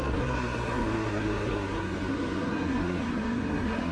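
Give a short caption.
Yamaha YZ250 two-stroke dirt bike engine running on the trail, the throttle opened in several short bursts with the pitch climbing, between stretches of steadier running.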